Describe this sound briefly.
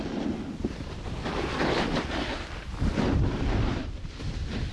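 Wind buffeting the microphone of a 360 camera carried by a riding snowboarder.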